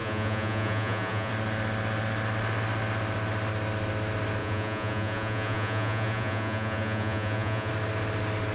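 Kolb Firestar ultralight's engine and propeller running steadily, a constant drone that holds one pitch.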